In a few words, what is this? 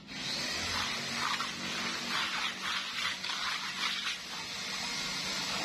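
trowel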